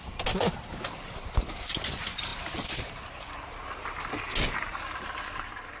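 Clicks and knocks of a car door being opened and someone getting out, ending in one loud thump about four and a half seconds in as the door is shut.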